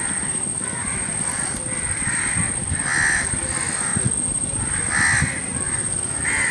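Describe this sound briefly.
Crows cawing repeatedly, harsh calls coming in clusters throughout.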